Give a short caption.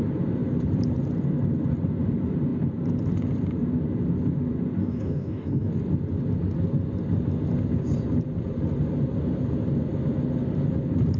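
Car cabin noise while driving on the road: the engine and tyres making a steady low rumble with an even hum.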